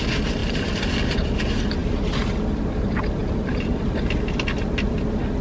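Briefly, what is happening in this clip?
Close-miked chewing of fried chicken.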